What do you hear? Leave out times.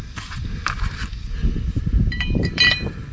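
Steel wheel studs clinking against a new brake rotor and hub as they are set loosely into their holes by hand: a string of sharp metallic clinks, each ringing briefly.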